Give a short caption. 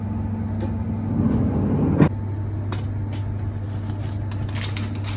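Cotton tea towel rustling as it is laid and smoothed over a baking tray of bread rolls, with a few light clicks, over a steady low hum.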